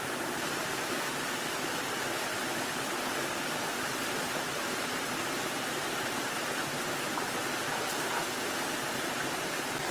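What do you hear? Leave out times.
Steady rushing of a spring-fed mountain stream spilling over a small cascade.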